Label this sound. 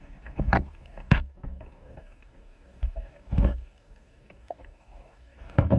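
river water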